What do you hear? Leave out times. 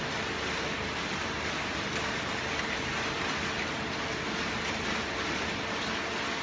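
Horizontal hydraulic baler and its feed conveyor running, a steady mechanical noise with a machine hum.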